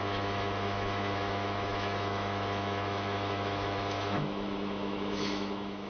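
A small AC arc welder run through a bridge rectifier holding a short arc: a steady, loud electric buzz with a crackle. About four seconds in the lowest part of the buzz drops out, and the sound fades away near the end as the arc goes out.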